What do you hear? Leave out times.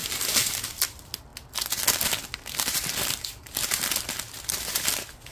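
Small clear plastic zip bags of diamond-painting drills crinkling and rustling as they are picked up, sorted and turned over in the hands, in a run of short scratchy rustles with a few brief lulls.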